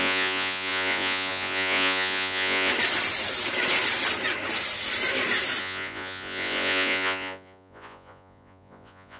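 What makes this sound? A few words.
paint sprayer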